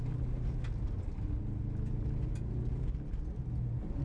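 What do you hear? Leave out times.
A car's engine heard from inside the cabin while driving on a dirt track, its revs rising and falling as the driver accelerates and backs off.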